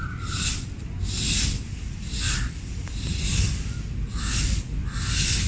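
Long-handled broom sweeping a sandy courtyard: a steady run of swishes, about one a second.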